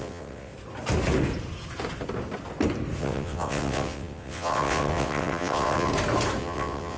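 Bowling alley noise: a heavy thud with a short rumble about half a second in, typical of a bowling ball landing on the lane, then a sharp knock about two and a half seconds in, then a couple of seconds of clattering noise.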